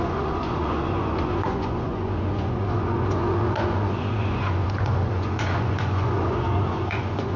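Squid rings frying in oil in a nonstick pan with a steady sizzle, stirred with a plastic spatula that knocks sharply against the pan every second or two. A low steady hum runs underneath.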